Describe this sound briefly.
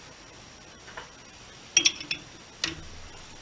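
Sharp metal clicks and clinks of a T-handle chuck key working a wood lathe's scroll chuck, loosening the jaws to free a small turned wooden piece. A scattered handful of clicks.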